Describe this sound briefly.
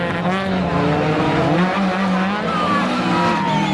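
Two rally hatchbacks running hard one behind the other, their engines revving up and down with gear changes as they pass.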